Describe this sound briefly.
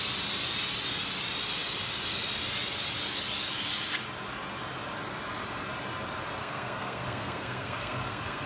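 Filtronik Industries industrial vacuum cleaner running steadily with a loud suction hiss.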